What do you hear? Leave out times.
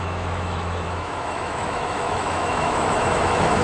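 Mercedes-Benz Actros hydrogen fuel-cell truck driving on a motorway: steady tyre and road rumble with a few steady whining tones, the sound changing abruptly several times.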